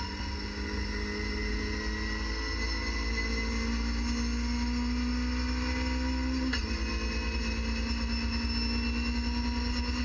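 Race car engine at full throttle, heard from inside the cockpit, revving up through third gear to about 7,400 rpm. About six seconds in there is a quick upshift to fourth with a sudden drop in pitch, and then the engine revs up again.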